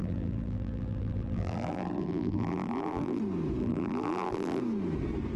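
A vehicle engine idling steadily, then revved three times, its pitch rising and falling with each rev.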